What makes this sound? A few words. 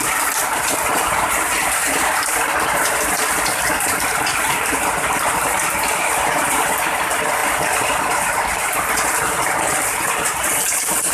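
rain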